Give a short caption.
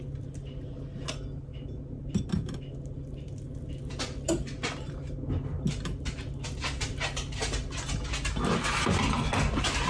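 Pizza cutter rolling and clicking across crescent roll dough on a silicone baking mat as the dough is cut into strips, with handling knocks.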